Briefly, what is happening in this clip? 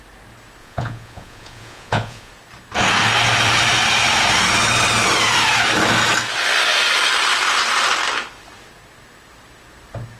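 Rapid rasping strokes on a thin aluminium container.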